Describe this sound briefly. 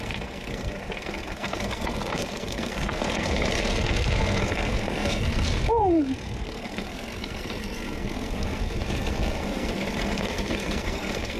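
Mountain bike rolling down a rough dirt and rock trail: a continuous rumble of tyres and wind on the microphone, with the bike knocking and rattling over bumps.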